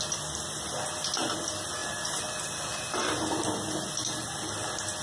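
Onion pakoras deep-frying in mustard oil in a kadhai: a steady sizzle, with a few sharp clicks of a metal spatula against the pan as the fritters are turned.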